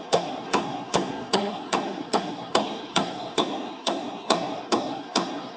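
Hammer striking a cold chisel wedged in the pinch slot of a Ford Explorer's rear steering knuckle: a steady run of about fifteen metal-on-metal blows, roughly two and a half a second, each with a short ring. The chisel is spreading the knuckle's ears so the rusted upper control arm can be popped out.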